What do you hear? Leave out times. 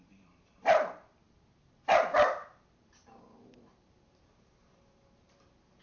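Small white fluffy dog barking in short, sharp barks.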